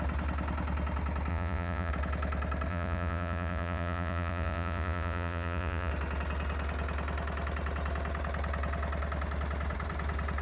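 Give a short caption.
Small vintage tractor engine idling steadily, with an even, regular firing beat.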